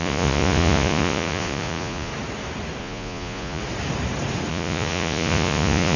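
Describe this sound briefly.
Sea surf washing onto a beach, with wind on the microphone.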